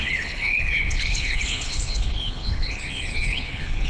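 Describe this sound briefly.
Nature ambience of many wild birds chirping and calling.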